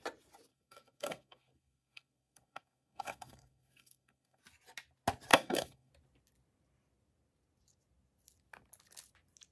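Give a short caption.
Small hard toppings poured from plastic bottles into a glass dish of slime, rattling and clinking as they fall, in several separate pours.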